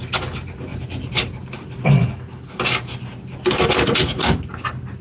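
Dachshund moving against a plastic pen fence: scattered clicks and scrapes of claws, then a quick cluster of sharper clicks with a short breathy sound about four seconds in.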